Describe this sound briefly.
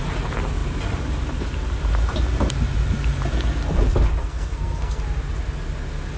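Lifted Jeep Wrangler's engine running at low speed as it rock-crawls up a boulder-strewn trail, a steady low rumble, with several sharp knocks from tyres and chassis on rock.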